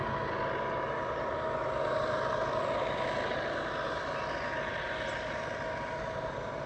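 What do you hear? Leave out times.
Diesel locomotive engine running out of sight, a steady drone with a high, steady whine over it, slowly getting quieter.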